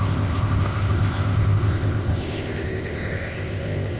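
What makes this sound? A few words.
leaf blower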